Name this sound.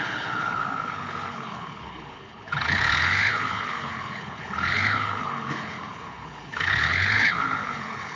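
tractor engine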